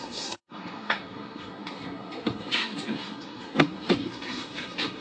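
Steady hum from an open oven with a faint whine in it, broken by several light clicks and knocks of handling at the oven.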